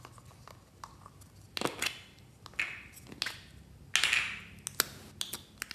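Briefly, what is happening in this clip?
Scattered clicks, taps and plastic rustles of slime-making supplies being handled: a plastic glue bottle, a glitter jar and its lid.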